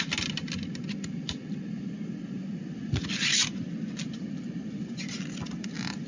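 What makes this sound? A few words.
paper booklet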